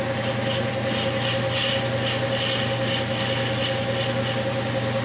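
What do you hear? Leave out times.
Clausing metal lathe running steadily with a constant motor and spindle hum while a tool turns brass bar stock.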